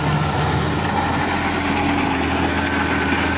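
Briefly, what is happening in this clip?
Sonalika DI-50 RX tractor's diesel engine running steadily while it drives a rotavator through a flooded, muddy paddy field.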